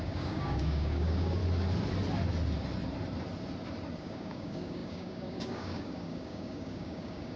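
Cabin noise of a moving air-conditioned city bus: steady engine and road rumble, with a deeper, louder rumble from about a half to two and a half seconds in before it settles to a steadier, lower drone.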